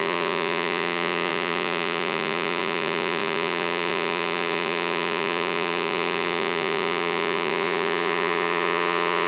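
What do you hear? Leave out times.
Dodge Challenger SRT-8's V8 engine running steadily at low revs, close to idle, on a chassis dyno.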